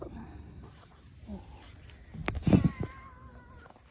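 A domestic cat meowing close to the microphone: a short, faint call about one and a half seconds in, then a sharp tap and a loud meow that trails off into a long, wavering note near the end.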